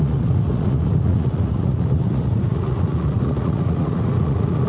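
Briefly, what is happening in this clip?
Motor scooters riding along a road, heard from one of them: steady engine and road noise with no break.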